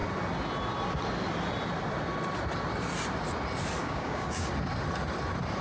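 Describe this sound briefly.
Steady hum of city traffic heard from high above street level, with a few faint scattered clicks.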